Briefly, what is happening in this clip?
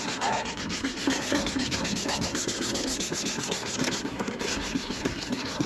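Drill-driven number one sanding disc wet-sanding a plastic headlight lens, a continuous gritty rubbing. It is the first abrasive stage, cutting away the yellowed, oxidised surface of the lens.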